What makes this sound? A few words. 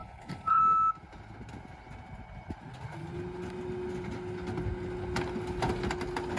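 garbage truck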